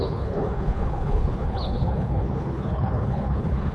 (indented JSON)
{
  "date": "2011-07-21 03:50:00",
  "description": "Pajaros, moto y avion publicitario, Tucuman, Argentina, WLD",
  "latitude": "-26.83",
  "longitude": "-65.24",
  "altitude": "442",
  "timezone": "America/Argentina/Tucuman"
}